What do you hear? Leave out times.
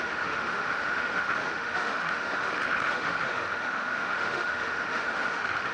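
Steady rush of wind and road noise on a bike-mounted action camera during a fast road-bike descent, with a few sharp knocks as the bike jolts over bumps in the tarmac.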